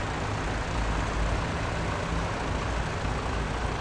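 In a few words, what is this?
tractor engine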